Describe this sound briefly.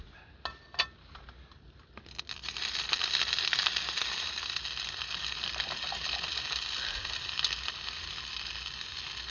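Food sizzling in a hot frying pan: after a few light handling clicks.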